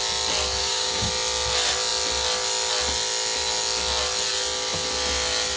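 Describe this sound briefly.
Corded electric dog clippers fitted with a number 5 blade running steadily, buzzing as they cut through a small dog's coat around its rear.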